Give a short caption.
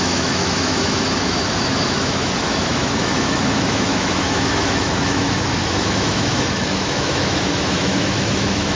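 Canadian Pacific GE diesel locomotives working hard at low speed as they approach and pass, engines running loud and steady under load. They are straining to get a 53-car train moving, which the uploader says brought on wheel slip.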